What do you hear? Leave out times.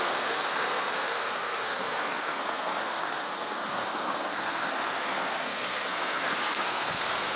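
Creek water gushing in a small white-water cascade.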